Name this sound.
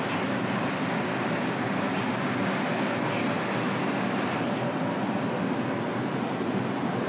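subway train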